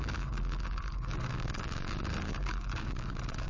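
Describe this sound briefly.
Honda XRV750 Africa Twin V-twin engine running under way, mixed with loud, steady wind rush on the camera microphone from the motorcycle's speed.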